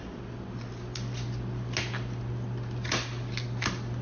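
Butcher's knife clicking against bone and the cutting surface as a beef hind leg is broken down: five sharp clicks at uneven intervals, the loudest a little after three seconds, over a steady low hum.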